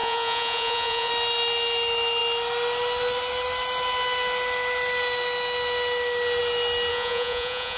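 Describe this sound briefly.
Drill Master trim router running at full speed, its V-bit cutting a groove into the slot of an aluminum extrusion. It makes a steady high whine over a hiss of cutting, and the pitch wavers slightly as the router is pushed along.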